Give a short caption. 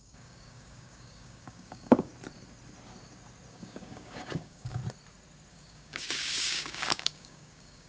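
Hands unpacking a keyboard box.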